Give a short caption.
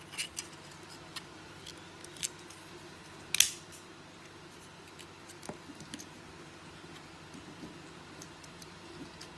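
3D-printed plastic parts of a Dragon capsule model clicking and knocking together as they are handled and fitted by hand.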